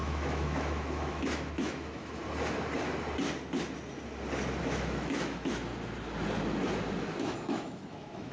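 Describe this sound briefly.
A coupled pair of SNCF X 76500 (AGC) diesel multiple units pulling out of the platform. Their diesel engines grow louder to a deep rumble as the train gathers speed past.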